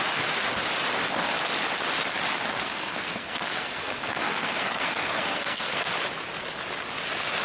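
Tent fabric rustling and swishing as it is pushed up from underneath on the centre pole, in uneven surges with a few faint clicks.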